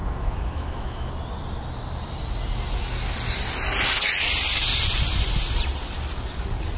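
Kyosho Fazer Mk2 electric RC car with an Acura NSX GT3 body making a high-speed pass close to the microphone: its whine and tyre hiss build up and peak sharply about four seconds in, then fade away. Wind rumbles on the microphone throughout.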